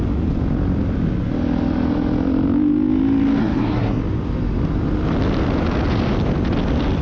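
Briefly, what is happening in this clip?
Off-road vehicle engine running at speed across sand dunes, its note swelling and easing with the throttle, with wind rushing over the microphone.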